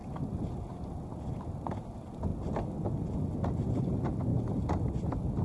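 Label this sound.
horse hooves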